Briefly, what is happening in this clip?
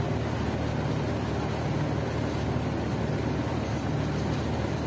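Asphalt mixing plant machinery running with a loud, steady mechanical drone and hiss.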